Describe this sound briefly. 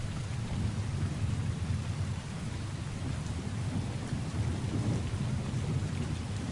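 Heavy rain pouring steadily.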